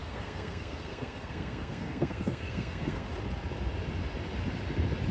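Komatsu D61EX crawler bulldozer's diesel engine running with a low rumble, tracks clattering and rock grinding as it pushes a load of stone, getting louder over the last couple of seconds.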